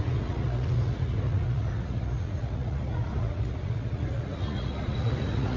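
Steady low rumble of road traffic, with faint voices murmuring over it.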